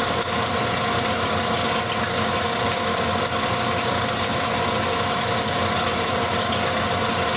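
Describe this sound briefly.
Hardinge HXL CNC lathe running a turning job on steel, its spindle and drive running with a steady rush of cutting coolant splashing over the work.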